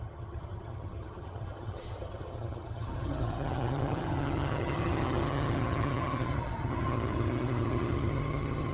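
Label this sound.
bus engine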